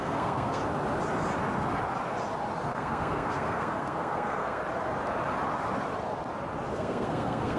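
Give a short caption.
Loud, steady outdoor background noise with indistinct voices mixed in.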